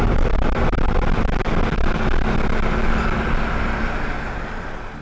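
Camper van on the move, heard from inside the cab: a loud steady rush of wind and road rumble with a low engine drone, fading away near the end.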